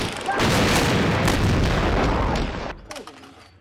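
A loud blast that starts suddenly, with a dense roar that holds for nearly three seconds and then dies away, as a staged shot or explosion fells a man in the fight.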